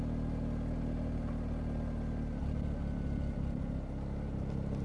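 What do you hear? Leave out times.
BMW GS Adventure's boxer-twin engine running at an easy cruise during a motorcycle ride.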